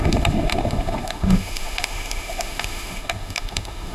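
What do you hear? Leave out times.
Underwater sound of a scuba diver breathing through a regulator.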